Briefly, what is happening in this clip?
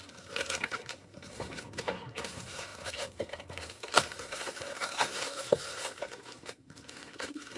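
Thin protective plastic film being peeled and pulled out of a clear plastic enclosure, crinkling and crackling irregularly, with a few sharper clicks.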